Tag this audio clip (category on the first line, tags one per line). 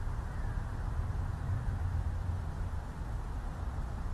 Soundscapes > Nature
field-recording
alice-holt-forest
natural-soundscape
soundscape
raspberry-pi
phenological-recording
meadow
nature